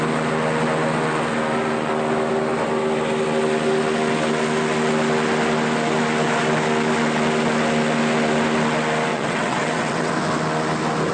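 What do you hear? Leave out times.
Airboat engine and aircraft-style propeller running at speed.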